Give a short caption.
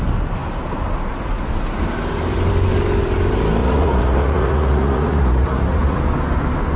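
Road traffic.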